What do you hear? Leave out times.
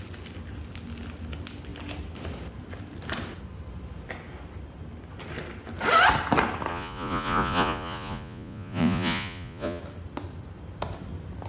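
Hands squeezing and stretching foam-bead slime, making irregular crackling and crinkling pops with short tearing pulls.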